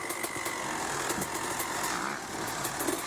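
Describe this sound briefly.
Motocross bike engine running and revving, its pitch wavering up and down.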